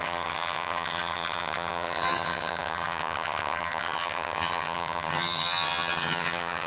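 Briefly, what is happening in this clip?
Busy gymnasium din at a volleyball tournament: volleyballs thudding on hands and the hardwood floor, mixed with many overlapping voices of players and spectators and short high squeaks now and then, all echoing in the large hall.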